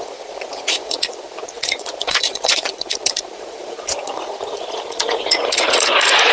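Scattered light metal clicks and scrapes of a combination wrench and an Allen key working the socket screws and nuts that bolt a steel rear sprocket to a motorcycle wheel hub, as the bolts are tightened. A hiss rises near the end.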